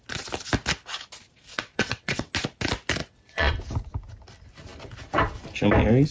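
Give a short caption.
A deck of tarot cards shuffled by hand: a quick run of small clicks as cards slap together.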